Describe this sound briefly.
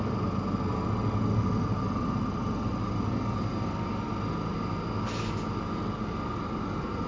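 Steady supermarket background noise.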